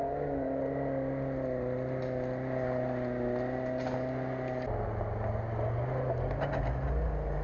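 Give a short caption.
Off-road 4x4 engines, a Lada Niva and a UAZ-469, revving hard while clawing through snow.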